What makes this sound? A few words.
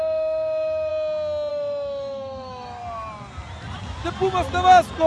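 commentator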